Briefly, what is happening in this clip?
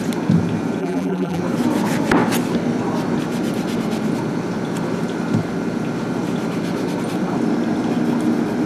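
Kitchen work sounds: scattered clicks and taps over a steady low hum.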